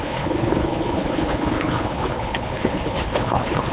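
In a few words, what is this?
opossum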